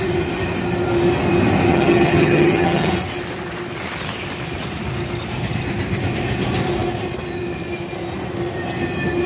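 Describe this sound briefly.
Norfolk Southern intermodal freight train's cars of containers and truck trailers rolling past close by, steel wheels rumbling and clattering on the rails. A steady squealing tone from the wheels runs on through the passage.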